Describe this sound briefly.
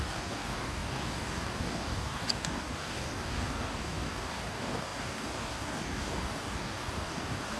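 Iguaçu Falls: a steady, dense rush of river water pouring over the brink of the falls.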